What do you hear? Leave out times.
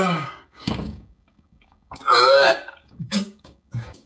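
A man gagging and retching in a series of short heaves.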